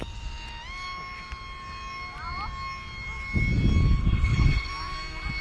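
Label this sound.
model airplane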